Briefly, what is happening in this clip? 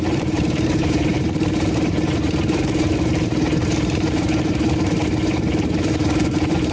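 Motorised outrigger fishing boat's engine running at a steady, unchanging speed: a loud, even drone with a strong constant hum.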